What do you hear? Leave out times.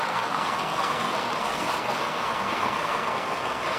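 Dense crackling of fireworks and firecrackers set off across a city on Chinese New Year's Eve, with many sharp cracks and bangs overlapping continuously.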